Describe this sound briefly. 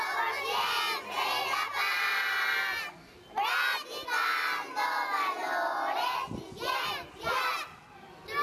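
A large group of young girls singing together at full voice, close to shouting.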